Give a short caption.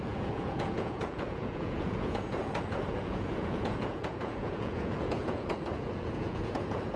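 New York City subway train running, a loud steady rumble and rail clatter.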